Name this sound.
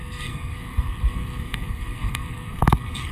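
thrill ride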